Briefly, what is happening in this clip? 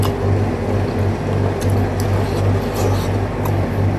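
Person eating noodles with chopsticks: small clicks and chewing.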